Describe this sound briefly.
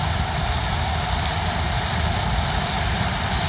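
Claas Lexion 770 tracked combine harvester running steadily while cutting and threshing maize with its corn header. Its engine and machinery make a continuous loud noise.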